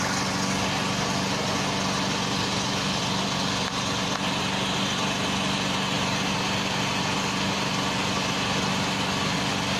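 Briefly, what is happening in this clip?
Engine of a boom-crane truck running steadily at idle, an even hum that holds the same pitch throughout.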